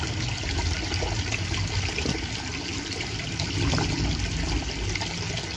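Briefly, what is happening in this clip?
Shallow stream trickling over stones, with a low rumble of wind on the microphone.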